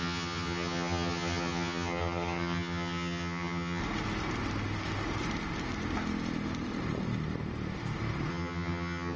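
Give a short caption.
Arc welding on a steel frame: the steady crackle and sizzle of the arc, over a steady low engine hum.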